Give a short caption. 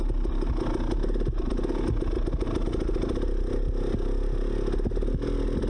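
Dirt bike engine running at low trail speed, its revs rising and falling as the throttle is worked.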